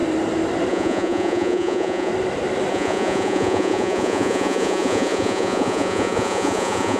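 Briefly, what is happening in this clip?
Two coupled JR Central 311 series electric trains pulling out of the platform. The traction motor whine rises steadily in pitch as they accelerate, over the rumble of the wheels on the rails.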